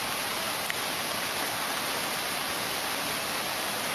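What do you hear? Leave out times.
Muddy floodwater rushing steadily across and around a steel truss railway bridge's tracks.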